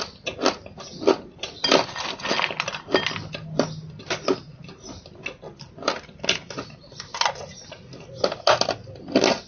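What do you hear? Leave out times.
Close-up chewing of dry edible clay chunks.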